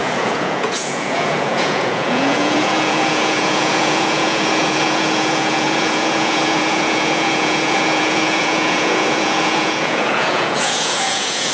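Steady rushing noise of a glassblowing shop's furnaces and fans. A steady hum comes in about two and a half seconds in and stops near eleven, and the noise turns brighter shortly after.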